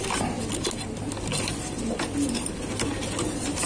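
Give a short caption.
Irregular light clicks and taps of sheet-metal and plastic parts being handled and pressed into place in an all-in-one PC's chassis, over a steady low hum.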